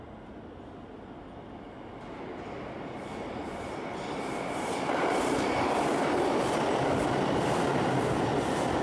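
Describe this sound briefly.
An R142 New York City Subway train pulls into the station. Its rumble builds as it comes out of the tunnel, and the wheels click rapidly over rail joints through the loudest part. Falling motor and brake whines follow as it slows.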